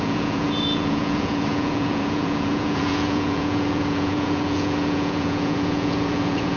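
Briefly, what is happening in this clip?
Old truck's engine pulling steadily in first gear up a long hill, heard from inside the cab: an even engine drone that hardly changes pitch.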